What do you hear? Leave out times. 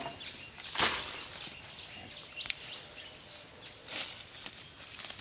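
Weeds being pulled up by hand from the soil, with scattered rustling and tearing of stems and roots.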